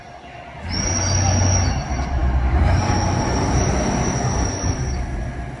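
Six-wheeled armoured personnel carrier driving past on a paved street: a deep engine and tyre rumble with a high steady whine over it, swelling about half a second in as it comes close.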